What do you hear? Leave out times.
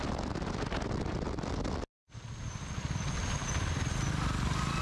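Single-cylinder Hero Xpulse motorcycle cruising on a highway.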